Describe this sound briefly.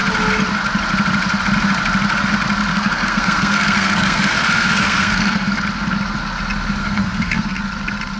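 Single-engine light aircraft (Piper PA-18-150 Super Cub, 150 hp Lycoming four-cylinder) running steadily at low taxi power, with its propeller.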